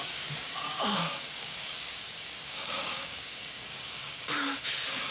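Film soundtrack of steady running water, with a man's few short gasps and a falling groan about half a second in.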